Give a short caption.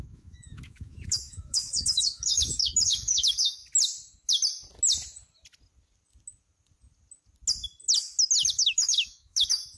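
Saffron finches singing: several phrases of fast, high chipping notes with pauses between them. A low rumble runs under the first two-thirds.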